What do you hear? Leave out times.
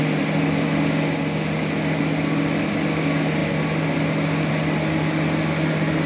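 Hitachi EX1200 hydraulic excavator running steadily under load, with its diesel engine and hydraulics working through a running test after the arm cylinder's seal kit was replaced.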